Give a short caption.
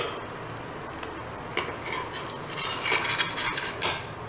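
A perforated metal spatula scraping and clinking against a black iron frying pan in a run of short, irregular scrapes and knocks while a suji cheela is turned and lifted out, with a faint sizzle of the hot pan beneath.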